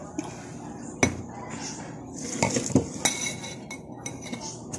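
Metal spoon and fork clinking against a plate of rice while eating: a handful of sharp clinks, the loudest about a second in and a quick cluster in the middle.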